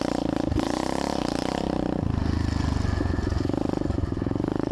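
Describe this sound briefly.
SSR 125 pit bike's single-cylinder four-stroke engine, revving up and falling back again and again as the bike is ridden along a bumpy dirt trail, with the clatter of the bike over the ground.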